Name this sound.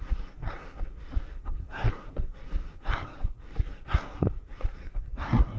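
running footsteps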